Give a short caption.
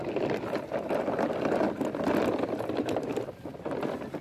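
Plastic toy dump trucks pushed through loose, lumpy soil, their wheels and bodies crunching and rattling over the dirt clods. It is a crackly scraping full of small clicks that swells and fades as the trucks move.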